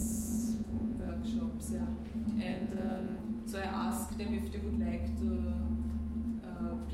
neoscenes: Manu speaking at Digitally Yours
Turku, Finland, April 2007